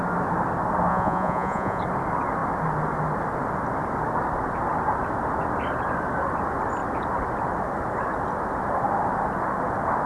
вулиця Ємельянова, Костянтинівка, Донецька область, Украина - Звуки у реки
Морозная свежесть и звуки атмосферы на берегу реки в промышленной зоне
Kostiantynivka, Donetska oblast, Ukraine, December 2018